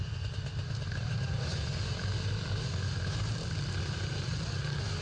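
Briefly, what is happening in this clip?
Dirt bike engines.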